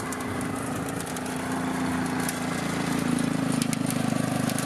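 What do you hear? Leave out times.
Honda Transalp motorcycle's V-twin engine running on the spot to drive a tow winch pulling a hang glider aloft.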